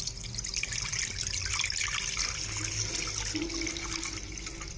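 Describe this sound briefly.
About a litre of milk poured in a steady stream into a nonstick kadai, splashing as it fills the pan.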